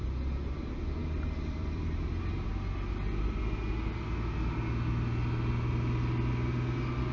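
1999 Ford Explorer's 4.0L SOHC V6 engine revved up from idle at the start, then held at a steady fast speed of about 2,000 to 2,400 rpm. The engine has a vacuum leak, which the owner diagnoses from this rev test: the fuel trims improve at raised rpm.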